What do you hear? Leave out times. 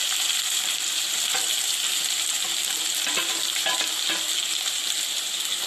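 Sliced onions dropped into hot ghee and oil with whole spices, bursting into a loud, steady sizzle as they hit the fat.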